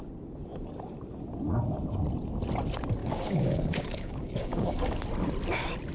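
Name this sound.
wind and sea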